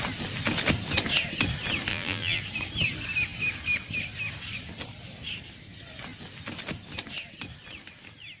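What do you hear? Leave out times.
Small birds chirping over and over in short, slightly falling notes, with scattered sharp clicks.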